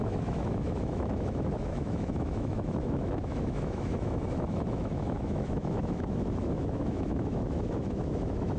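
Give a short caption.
Steady road noise of a car driving, with wind rushing over the microphone.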